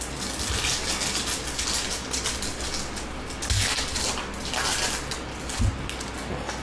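Foil trading-card pack wrapper crinkling as it is handled and torn open, with a louder rip and knock about four seconds in, then the cards slid out.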